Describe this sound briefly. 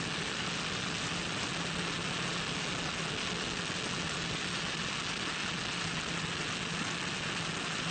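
Cessna 172N's four-cylinder Lycoming O-320 engine and propeller droning steadily in flight, under a heavy, even rush of airflow over an outside-mounted microphone.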